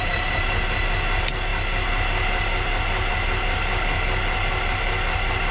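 Electric starter motoring a Titan IO-340 aircraft engine with the spark plugs removed: a steady whine that spins up at the start and holds as the propeller turns over without firing, to build oil pressure before the first start.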